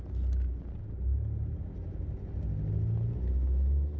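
Low rumble of a Mitsubishi Triton's turbo-diesel engine and road noise heard from inside the cab while driving at low speed, swelling and easing in level several times.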